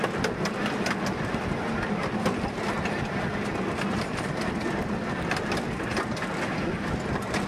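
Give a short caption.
15-inch gauge miniature steam train running, heard from an open carriage: a steady rumble of the wheels on the track with many sharp clicks, under wind on the microphone.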